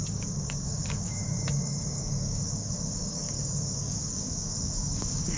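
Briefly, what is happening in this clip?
Steady low wind rumble on the microphone with water around the kayak.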